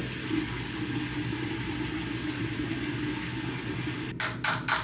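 Water running steadily from a tap during a face wash. Near the end it gives way to a quick run of sharp taps, about four or five a second.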